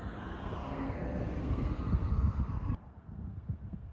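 Outdoor street noise picked up by a phone microphone while walking beside a road: a steady hiss of traffic and wind that cuts off abruptly about three seconds in, leaving a much quieter ambience.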